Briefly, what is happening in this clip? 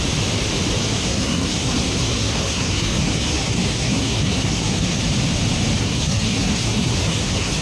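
Waterfall pouring steadily: a constant, loud rush of falling water.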